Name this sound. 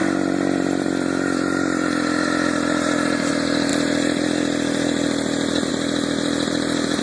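motorcycle engine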